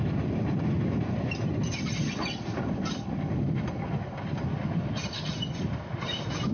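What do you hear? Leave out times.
Bagnall No.2 saddle-tank steam locomotive running along the track: a steady low rumble of the engine and wheels, with several bursts of hiss.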